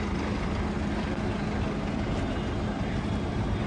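A bus engine idling, a steady low rumble with a faint constant hum.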